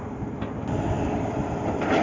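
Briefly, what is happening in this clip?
Borewell drilling rig machinery running with a loud, steady noise, with a couple of short metallic knocks standing out.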